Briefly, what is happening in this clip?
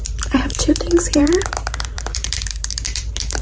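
Rapid, irregular clicking and tapping of long acrylic nails on makeup packaging: a gold-capped bottle and a concealer tube being handled and tapped.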